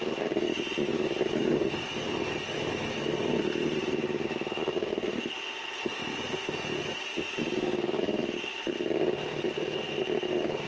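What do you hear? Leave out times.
Electric hand mixer running steadily, its beaters whipping egg whites and sugar into meringue, with a constant motor whine.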